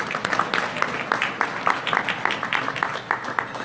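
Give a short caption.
Audience applauding.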